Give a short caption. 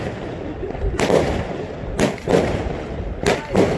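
A 25-shot consumer fireworks cake firing shot after shot: about a dozen sharp reports at uneven spacing, some in quick pairs.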